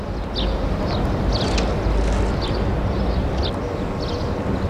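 Outdoor seaside ambience: a steady low rumble with small birds chirping at a high pitch, about twice a second.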